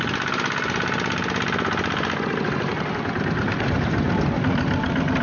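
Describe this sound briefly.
Single-cylinder diesel engines of Kubota two-wheel walking tractors chugging with a fast, even beat as they pull trailers loaded with rice sacks.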